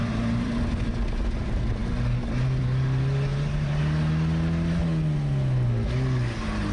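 Chevrolet Opala's four-cylinder engine pulling under acceleration, heard from inside the cabin. The engine note climbs steadily for a few seconds, then falls away, with a brief break in the sound near the end.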